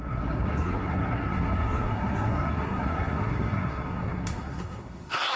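Steady low ambient rumble, fading away about five seconds in. It is followed near the end by a short, louder breathy rush of noise.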